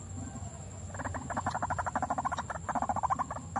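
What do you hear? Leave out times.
White-breasted waterhen (ruak-ruak) calling.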